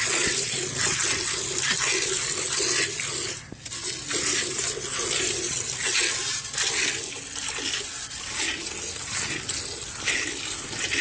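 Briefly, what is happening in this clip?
Milk squirting from a cow's teats into a partly filled steel pail during hand milking: a frothy hiss of quick, repeated squirts.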